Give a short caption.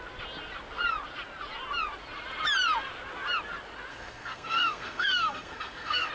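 Gulls calling over the sea below the cliff: many short downward-sliding cries, some overlapping.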